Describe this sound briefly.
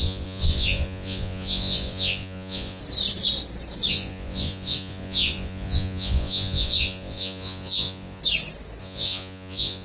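Small songbirds chirping.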